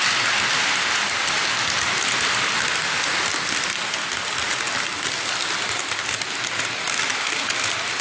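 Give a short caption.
Model freight cars rolling past on model railroad track: a steady rolling hiss of small metal wheels on rails, with many fine clicks and a couple of louder knocks.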